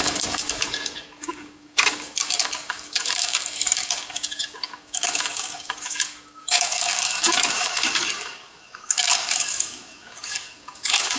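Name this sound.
screwdriver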